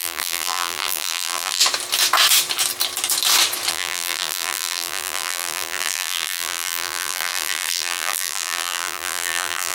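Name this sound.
plastic packaging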